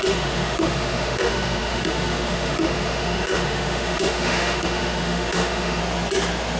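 Ukulele finger-picked slowly in a three-beat picking pattern: thumb and ring finger pluck the two outside strings together, then the middle and index fingers pluck single strings. The notes are short and crisp, about ten evenly spaced plucks.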